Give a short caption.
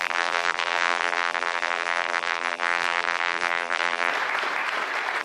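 Audience applauding.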